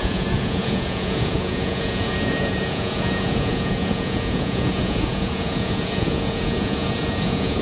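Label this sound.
jet engine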